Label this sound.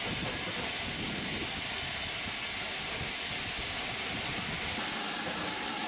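steam locomotive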